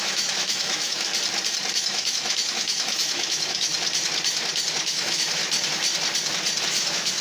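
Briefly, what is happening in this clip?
Brush tufting machine running at speed, a fast, even mechanical clatter as it punches bristle tufts into a plastic broom head.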